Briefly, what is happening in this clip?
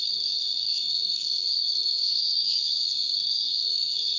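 Summer cicadas buzzing in a dense, steady high drone.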